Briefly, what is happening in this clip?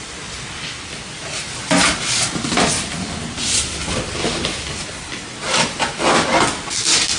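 Large white cardboard box being handled and opened: paperboard sliding and rubbing, lid flaps folding open, and scattered light knocks and taps.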